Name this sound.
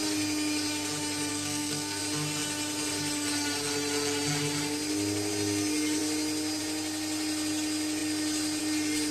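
rotary tool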